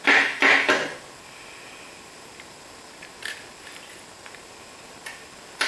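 Metal parts of a Tanfoglio Stock I pistol knocking and clicking against a glass tabletop during field-stripping: three sharp knocks in quick succession about half a second in, then a few lighter clicks and a sharper tap near the end.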